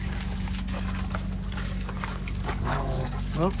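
Semi truck's diesel engine idling with a steady low hum, with scattered light clicks and crunches over it. A voice comes in near the end.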